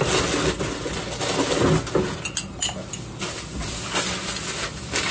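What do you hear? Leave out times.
Metal utensil scraping and clinking against a glass Doña María mole jar as thick mole paste is dug out of it into a blender pitcher, with scattered sharp clicks and knocks.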